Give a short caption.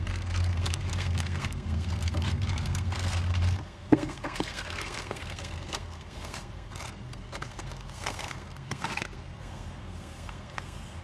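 Thin white wrapping paper rustling and crinkling as hands fold it around a boxed gift.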